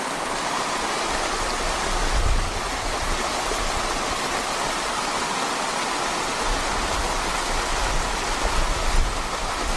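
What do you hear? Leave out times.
Steady rushing noise of running water.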